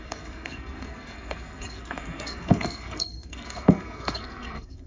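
Cats pawing at a smartphone lying on a rug: light scattered clicks and two dull thumps about a second apart, over a low steady hum.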